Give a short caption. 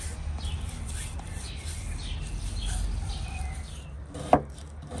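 A knife chopping on a wooden board.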